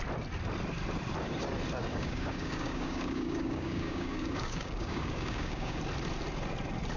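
Motorcycle engine running, with heavy wind noise buffeting the microphone.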